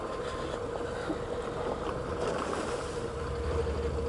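Adventure motorcycle engine running as it rides along a dirt trail, with wind buffeting the camera microphone and the tyres rolling over leaves and gravel. The low engine note grows stronger about three seconds in.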